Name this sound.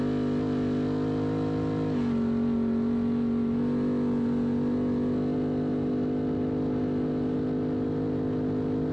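truck engine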